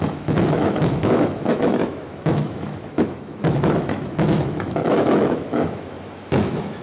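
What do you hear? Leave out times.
Fireworks going off in rapid, continuous volleys, the bangs overlapping into a dense crackle.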